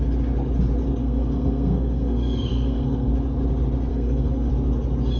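Hunter Caicos ceiling fan running with a steady low motor hum. A short, high, falling chirp sounds twice, about three seconds apart.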